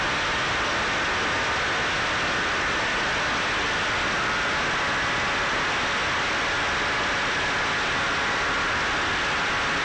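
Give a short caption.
Electric motor and pusher propeller of a Caipirinha 2 flying-wing drone in cruise, heard from its onboard camera: a steady whine of a few close tones that drift slightly in pitch, over heavy wind rush.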